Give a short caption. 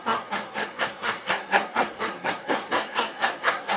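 GWR Manor class 4-6-0 steam locomotive No. 7827 'Lydham Manor' working a seven-coach train.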